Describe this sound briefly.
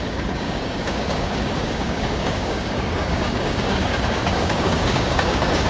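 Freight cars of a long mixed manifest train rolling past at speed.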